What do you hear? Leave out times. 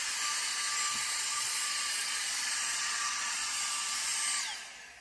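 Dyson cordless handheld vacuum running at a steady high whine while vacuuming the car interior.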